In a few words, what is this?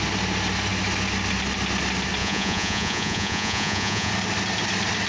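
dump truck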